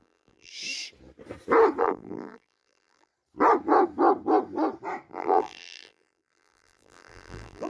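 Large shepherd-type dogs barking in quick runs, a few barks about two seconds in, then a longer run of about eight rapid barks.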